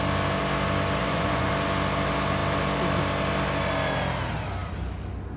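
Jeep Liberty engine held at high revs during a burnout, wheels spinning in snow, a steady loud drone. About four seconds in, the revs fall away and the engine sinks to a low, rough hum, which the driver thinks has stalled.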